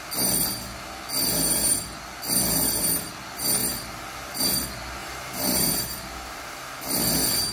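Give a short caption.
Corded electric demolition hammer chiselling into a concrete floor in repeated short bursts.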